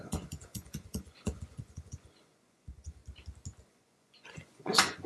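Computer keyboard keys clicking in quick repeated taps, two runs of them, as the Shift and arrow keys are pressed again and again to nudge a selection. A short, louder noise comes about four and a half seconds in.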